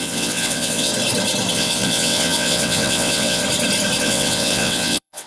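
Car engine running steadily and loudly, cutting off abruptly about four and a half seconds in.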